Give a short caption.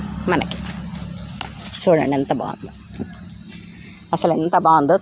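Insects chirring in a steady, high-pitched drone, with short bursts of a person's speech over it.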